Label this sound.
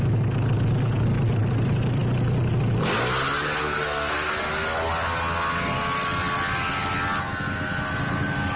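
motorcycle engine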